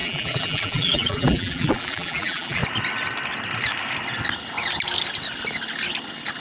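Scattered light clicks and taps from hands working brake-bleeding gear: the bleeder screw, fittings and hoses being handled during a pressure bleed, with the sharpest click about five seconds in.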